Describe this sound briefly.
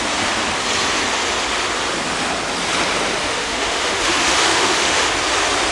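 Wind buffeting the microphone over the steady wash of open sea water, rising and falling slightly in level, with no distinct engine note.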